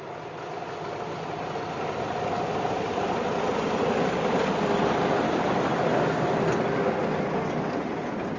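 Narrow-gauge Hunslet diesel locomotive running as it comes up and passes close by, hauling a flat wagon. Its engine and rolling noise grow louder to a peak about five seconds in, then fade as it goes away.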